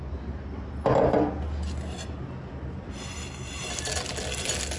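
Dried prawns being tipped from a steel plate into a glass bowl of water to soak: a sharp knock of dishware about a second in, then a rattling, splashing pour of the prawns over the last two seconds.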